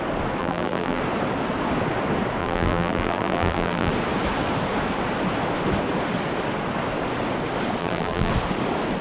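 Loud, steady rushing of river whitewater as a kayak runs a rocky rapid, with water churning close around the hull. The hiss eases slightly near the end as the boat reaches calmer water.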